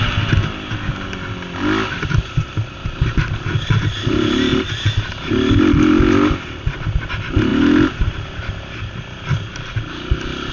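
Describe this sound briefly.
Mini quad's small engine revving up and down under racing throttle.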